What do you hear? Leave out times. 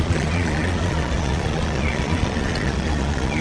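Busy city street ambience on a wet winter day: a steady low rumble of traffic and city noise.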